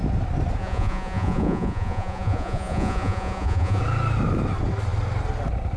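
Yamaha R15 V3's single-cylinder engine running as the motorcycle pulls away at low speed, its note rising and falling twice with the throttle.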